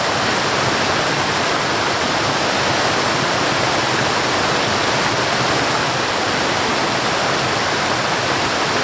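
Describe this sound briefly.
Cascading waterfall: water pouring down over rock ledges in a steady, unbroken rush.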